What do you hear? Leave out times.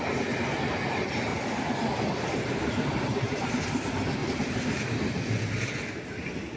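Intermodal freight train's container and tank-container wagons passing at speed close by, a steady loud rush with wheels clattering over the rail joints.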